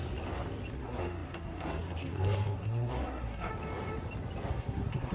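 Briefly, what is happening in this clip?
Hand-lever-driven mixer jar churning pineapple juice, its gears clattering in repeated strokes, over steady street traffic noise.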